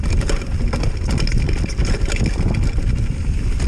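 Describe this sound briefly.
Mountain bike riding fast down a dirt singletrack: knobbly tyres crunching over dirt and roots, and the bike clattering with constant short knocks over the bumps, with wind rushing over the microphone.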